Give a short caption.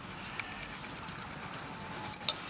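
Steady high-pitched drone of insects, with a few scattered sharp clicks.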